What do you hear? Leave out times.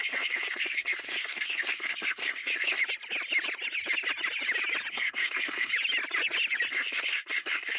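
A brood of domestic ducklings peeping: many short, high calls overlapping in a continuous chatter.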